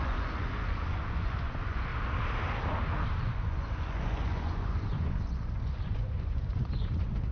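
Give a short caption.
Street traffic: cars passing.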